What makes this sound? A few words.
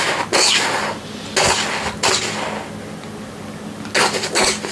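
airsoft gun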